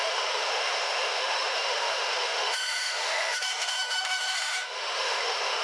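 Mastercraft 9-inch benchtop bandsaw running steadily, with about two seconds of harsher rasping near the middle as its blade chews into a wood slice only about 0.85 mm thick, too thin to cut cleanly, so it breaks up instead.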